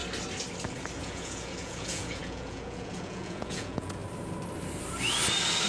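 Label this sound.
sink unit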